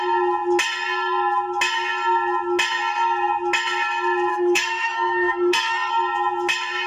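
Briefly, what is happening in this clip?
Church bells rung by hand with a rope on the clapper.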